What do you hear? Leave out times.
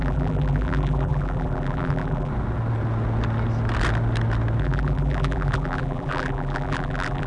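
Engine and road noise heard from aboard a moving car, loud throughout, with a low drone that comes and goes and scattered sharp clicks.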